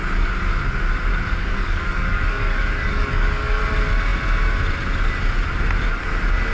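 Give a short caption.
Snowmobile engine running as the sled travels along a trail, with a strong low rumble throughout.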